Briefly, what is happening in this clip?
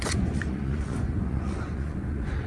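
Utility knife blade slicing through carpet.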